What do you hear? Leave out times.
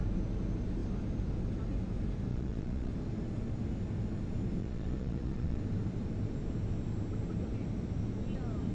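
Steady cabin rumble of an Airbus A340-300 on approach, heard from a seat beside the wing: low engine and airflow noise from its CFM56-5C turbofans, with faint whistling tones that drift slowly in pitch.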